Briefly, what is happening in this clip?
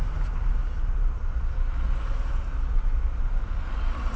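Steady low engine and road rumble heard inside a car driving in city traffic.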